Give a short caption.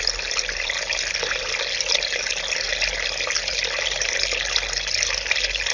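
A small, shallow mountain stream running and splashing over stones, a steady babbling with no breaks.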